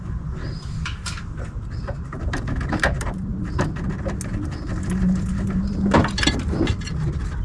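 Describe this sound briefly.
Scattered sharp metallic clicks and knocks of a hand tool working the clamp loose on a car's lower radiator hose, over a low steady hum.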